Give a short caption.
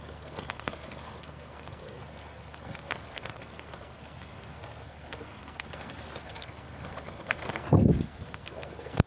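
A large flock of domestic racing pigeons feeding: continuous cooing, wing flutters and many small pecking clicks on the ground.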